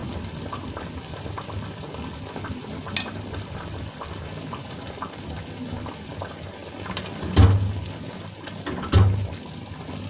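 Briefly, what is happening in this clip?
Pan of milkfish and eggplant cooking in vinegar and oil, giving a soft steady sizzle.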